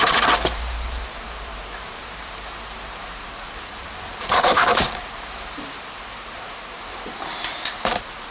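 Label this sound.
charcoal drawing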